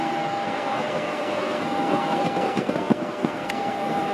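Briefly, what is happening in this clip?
Passenger trains rolling past on the tracks.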